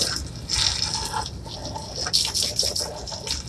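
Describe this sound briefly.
Garden hose spray hissing as water is sprayed onto white plastic chairs to wash them.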